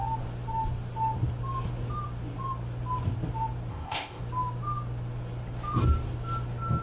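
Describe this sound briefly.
A slow, simple tune in single clear whistle-like notes, stepping up and down in pitch.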